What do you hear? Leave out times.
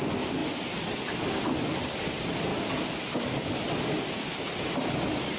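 Power press running a progressive stamping die for cabinet hinge parts.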